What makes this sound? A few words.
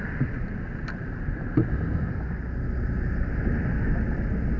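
fire hose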